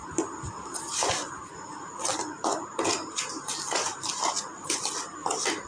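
Metal spoon stirring dry flour mix in a plastic bowl: faint, irregular scrapes and clicks of the spoon against the bowl.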